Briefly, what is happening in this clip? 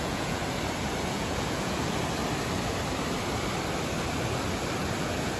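Steady rush of a fast-flowing river, an even wash of water noise.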